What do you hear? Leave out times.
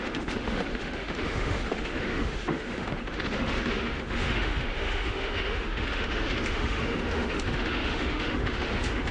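A mountain bike rolling fast down a dirt trail: wind rushing over the microphone and a steady rumble from the tyres and frame, with a few sharp knocks from bumps.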